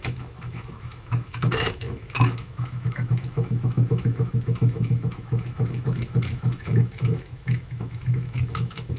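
Mini-lathe compound rest being cranked by its feed-screw handle, winding the top slide back: a steady run of light metallic clicks, several a second, with a couple of sharper taps about two seconds in.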